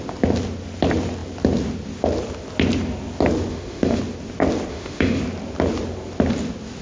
Footsteps stone + sneaker
High sneakers on a stone floor with a nice large reverb. Men walking. Foley for stone, rock, concrete, cement, hard floor of a big room. Mono recorded with sgh-6 on h5.
cement, concrete, feet, floor, foley, foot, footstep, footsteps, ground, hard, rock, step, steps, stone, walk, walking